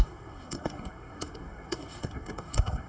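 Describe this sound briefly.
Typing on a computer keyboard: irregular key clicks.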